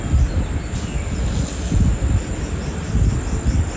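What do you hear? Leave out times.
Outdoor evening ambience of insects trilling steadily.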